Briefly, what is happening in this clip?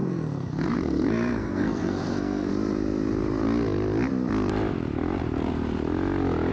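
Honda CRF450R dirt bike's single-cylinder four-stroke engine, heard up close from on the bike, revving up and down over and over as the throttle is worked while riding.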